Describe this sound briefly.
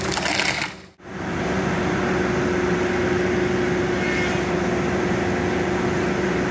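Wheeled feller buncher running steadily.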